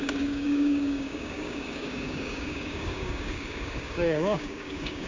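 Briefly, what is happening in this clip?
Wind buffeting the microphone of a helmet- or chest-mounted action camera on a moving mountain bike, with the hum of knobby tyres rolling on asphalt, wavering in pitch with speed.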